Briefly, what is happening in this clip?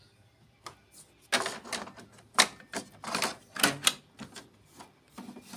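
Hard plastic clicks and knocks of ink cartridges being pushed down into the carriage of a Canon Maxify MB2340 printer and snapped into place.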